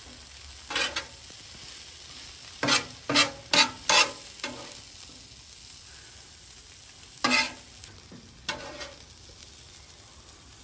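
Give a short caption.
Metal spatulas scraping and tapping on a flat-top griddle's steel surface as stir-fried noodles, vegetables and chicken are tossed and scooped, in irregular clusters of sharp strokes. Under them, a low steady sizzle of food frying on the hot griddle.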